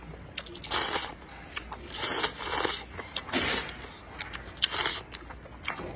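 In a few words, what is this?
noodle slurping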